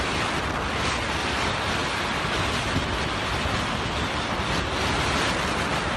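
Strong wind of an oncoming dust storm (haboob) blowing over a phone's microphone: a loud, steady rush of wind noise.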